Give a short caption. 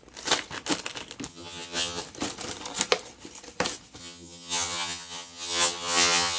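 A cardboard toy box being torn open and clear plastic bags of LEGO pieces crinkling and rustling as they are handled, in irregular bursts with small clicks.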